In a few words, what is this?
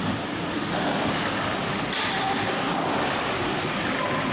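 room ambience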